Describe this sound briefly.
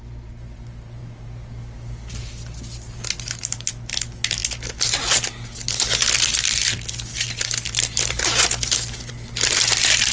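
Foil wrappers of trading card packs being torn open and crinkled by hand, in a string of short noisy bursts. A steady low electrical hum runs underneath.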